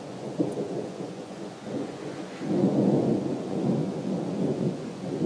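Thunder rumbling in a long, uneven roll that swells to its loudest about two and a half seconds in and surges again near the end.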